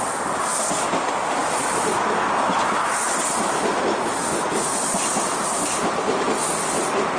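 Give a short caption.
TTC T-1 subway train running along the track at close range, its wheels clacking over the rail joints in a steady rhythm.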